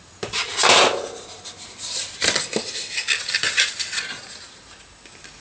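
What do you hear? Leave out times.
Acrylic stamp blocks, clear stamps and an ink pad being packed away on a craft table.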